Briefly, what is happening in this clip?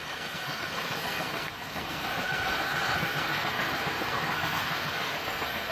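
Florida East Coast Railway freight train of semi-trailers on flatcars rolling past close by, its wheels clattering over the rail joints.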